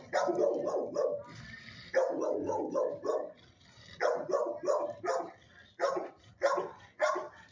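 Dogs barking repeatedly in runs of three or four quick barks, with short pauses between the runs.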